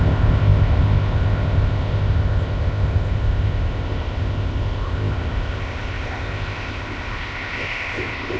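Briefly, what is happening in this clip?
Boeing 777's twin GE90 turbofans at takeoff power during the takeoff roll.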